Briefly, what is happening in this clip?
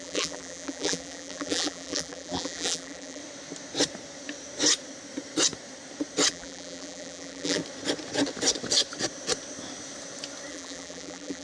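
A knife slicing thin shavings off the cut end of a palm flower stalk (manggar), in dozens of short sharp strokes in irregular runs with pauses between. The slicing renews the cut so the sap drips more freely.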